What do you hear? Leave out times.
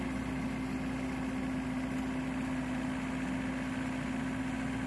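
Tracked rice combine harvester's diesel engine running steadily, with a constant even hum, while the machine crawls slowly forward.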